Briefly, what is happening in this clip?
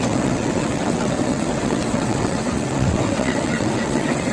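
Electric wheelchair driving up over interlocking paving stones: a steady rumble and rattle from the wheels on the pavers and the drive motors. The reduction gearboxes run without grinding on the climb.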